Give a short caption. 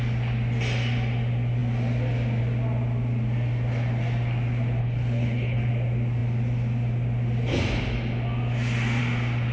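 Ice hockey play in an indoor rink over a loud, steady low machine hum: scattered clacks of sticks, puck and skates on the ice.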